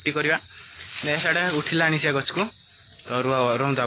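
A continuous high-pitched insect chorus, steady throughout, under a man's voice talking in short phrases.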